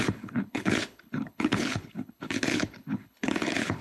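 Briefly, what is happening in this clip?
Chef's knife dicing an onion on a plastic cutting board.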